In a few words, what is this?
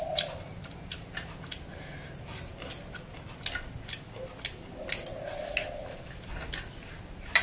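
dishes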